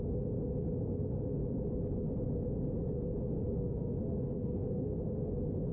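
Steady in-flight cabin noise of an Airbus A321neo, heard at a window seat beside its CFM LEAP-1A turbofan engine: a constant rush of engine and airflow with a steady hum.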